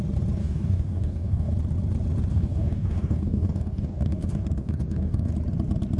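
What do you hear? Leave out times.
Harley-Davidson Dyna Low Rider S V-twin engine idling steadily.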